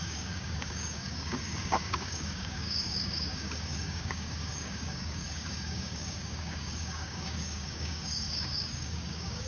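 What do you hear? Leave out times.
Insects chirping: a high chirp repeating at an even pace.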